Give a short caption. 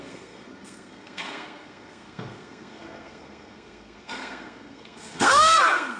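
Pneumatic impact wrench driving a car's wheel nuts: about ten loud, rattling bursts in quick succession, the first with a rising and falling whine as the tool spins up.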